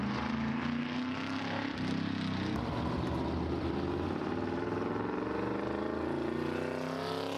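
Vintage open-wheel race car engine running loud as the car laps the track, a steady stack of engine tones whose pitch rises over the last couple of seconds as it comes close and passes by.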